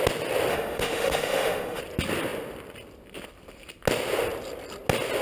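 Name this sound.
gunshot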